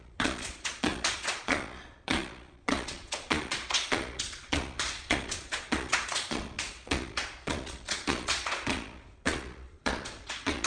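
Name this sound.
step dancing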